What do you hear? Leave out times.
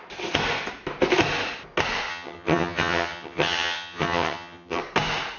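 An onion being chopped.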